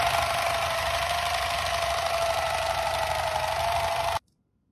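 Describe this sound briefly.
Electric motor and gear drive of a motorised hand toy overvolted from a bench power supply, running with a steady high whine at 25 volts.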